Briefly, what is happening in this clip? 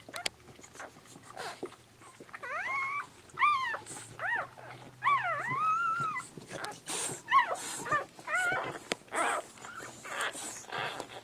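Newborn bull pei puppies squeaking and whimpering in short, high-pitched, rising-and-falling cries, in two bouts, with scattered clicking suckling sounds while they nurse.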